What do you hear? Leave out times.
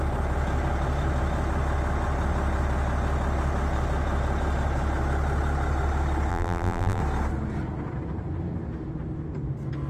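Caterpillar D8R high-track bulldozer's diesel engine running steadily with a deep drone.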